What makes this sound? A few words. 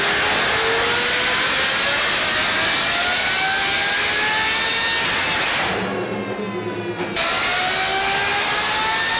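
car engine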